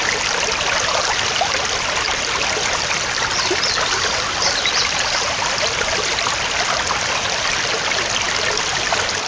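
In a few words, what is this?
running water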